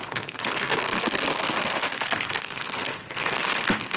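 Thin clear plastic bag crinkling as hands stuff bundled skeins of embroidery floss into it and press it down, with a brief lull about three seconds in.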